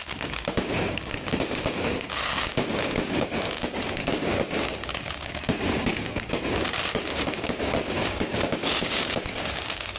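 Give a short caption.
Fireworks and firecrackers going off without a break: rapid, overlapping bangs and crackling from aerial shells and strings of firecrackers.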